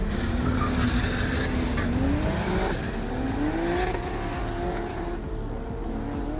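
A drag car's engine accelerating hard down the strip from the launch. The pitch climbs, drops at a gear change about two and a half seconds in and climbs again, with another shift near the end.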